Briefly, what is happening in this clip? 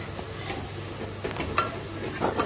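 Sliced onions and chopped tomatoes sizzling in oil in a non-stick pot while a plastic spoon stirs and scrapes across the pan bottom.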